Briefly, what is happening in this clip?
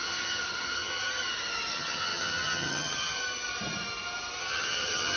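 Small FPV racing quadcopters flying, their motors and propellers making a steady high-pitched whine whose pitch wavers up and down with throttle.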